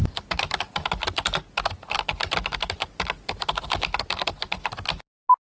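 Rapid, irregular clicking of typing on a computer keyboard for about five seconds, stopping abruptly. Near the end a single short beep sounds, the first of a countdown timer's once-a-second beeps.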